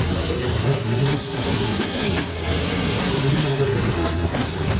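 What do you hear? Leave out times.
Diesel-hauled passenger train running along the line, heard from aboard: a steady low drone with the wheels clicking irregularly over rail joints.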